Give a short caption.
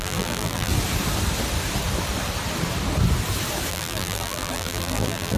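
Molten lava pouring into the sea: a steady dense hiss of boiling seawater and steam mixed with surf, broken by scattered low pops and thuds.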